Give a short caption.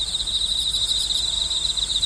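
Night-time insects in the fields chirping as a steady, high, pulsing chorus, with a low steady rumble underneath.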